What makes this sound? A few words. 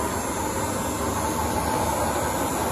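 machinery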